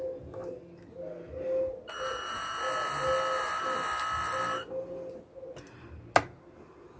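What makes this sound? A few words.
electric motor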